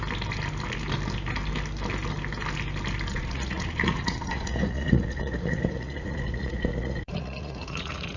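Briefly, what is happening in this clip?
Thick shiro stew simmering in a clay pot: a steady crackle of small bubbles breaking and popping through the paste.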